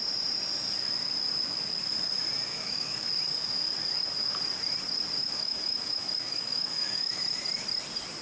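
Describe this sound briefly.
Insects singing.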